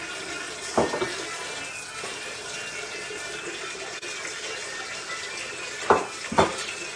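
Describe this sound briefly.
Kitchen clatter of pots and dishes: a handful of sharp knocks and clinks, some in quick clusters, over a steady hiss.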